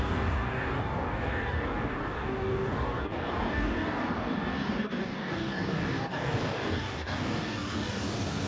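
Four-engine jet airliner climbing out after takeoff and passing overhead: a loud, steady jet roar with a faint high whine that slides slowly lower. Four short sharp clicks break through it.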